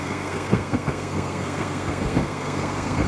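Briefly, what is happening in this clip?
A 30-year-old BMW motorcycle's engine running steadily while riding along, with road and wind noise.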